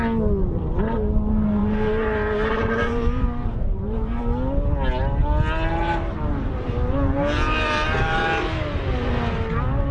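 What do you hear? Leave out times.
Formula SAE race car's small 610cc-or-under engine running hard through an autocross course. Its pitch rises and falls again and again as the driver accelerates and lifts between the cones.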